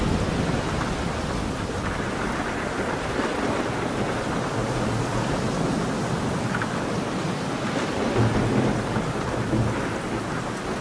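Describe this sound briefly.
Thunderstorm: steady heavy rain with thunder.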